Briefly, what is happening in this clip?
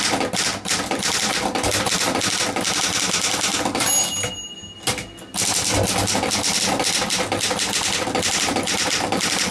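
A 1964 Speedwriter Cavalier manual typewriter being typed on as fast as possible: a rapid, dense run of clacking keystrokes.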